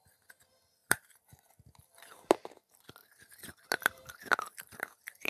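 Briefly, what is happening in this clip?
A person chewing and crunching pieces of baked clay pot, with sharp crackling clicks throughout.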